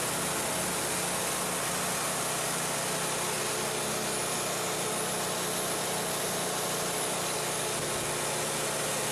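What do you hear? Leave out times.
Cummins 100 kW natural gas generator set, driven by a Ford WSG-1068 V10 engine, running steadily at an even speed.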